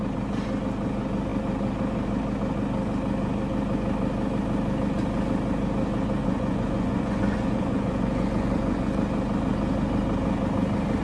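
Small engine of a utility vehicle running steadily at an even pitch, stopping suddenly near the end.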